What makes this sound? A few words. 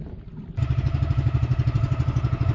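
boat engine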